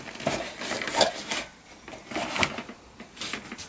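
Objects being handled: irregular rubbing and scraping with a few light knocks, the loudest a little over a second in.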